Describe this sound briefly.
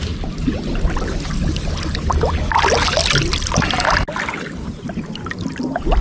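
Water splashing and trickling beside a small boat in a few separate rushes.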